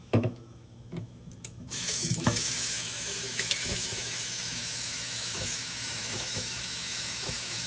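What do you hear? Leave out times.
Kitchen tap running onto hearts-of-palm noodles in a plastic colander in a stainless steel sink.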